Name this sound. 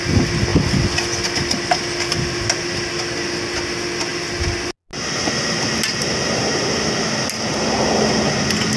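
roof work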